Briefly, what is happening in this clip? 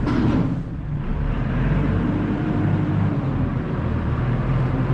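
Fermec backhoe loader's diesel engine running under load, its pitch rising and falling as the bucket pushes corn stalk bedding.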